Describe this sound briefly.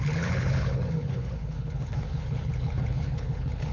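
Off-road 4x4 engine revving up and down under load.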